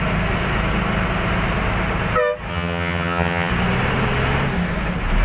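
Steady engine and road noise from inside a moving bus, with a short vehicle horn toot about two seconds in. The sound drops out for a moment right after the toot.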